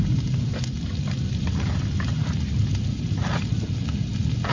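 Butter melting and sizzling on a hot griddle pan among browned pieces of meat, with scattered crackling pops about once a second over a low steady rumble.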